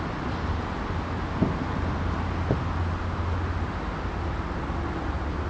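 Steady outdoor rumble and hiss, with two short thumps about one and a half and two and a half seconds in.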